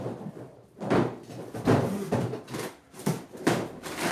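A cardboard shipping box being handled and pulled open, with its packaging rustling inside. The scraping, crinkling and tearing comes in several loud bursts from about a second in.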